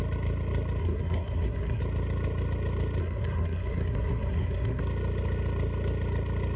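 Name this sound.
car exhaust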